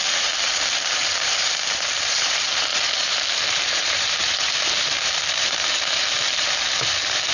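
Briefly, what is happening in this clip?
Sliced peppers, tomatoes and sausage sizzling steadily in a hot wok while a metal spatula stirs them, with occasional light clicks of metal on the pan.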